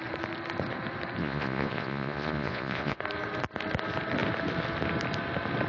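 Rain striking the camera and its microphone in irregular sharp taps, over the steady hiss of tyres on wet pavement and a faint whine from the Sur-Ron's electric motor that edges up in pitch in the second half. The sound drops out briefly twice a little past three seconds in.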